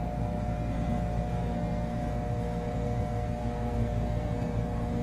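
Steady low industrial hum and rumble, with a couple of faint steady tones above it, setting in abruptly and holding even throughout.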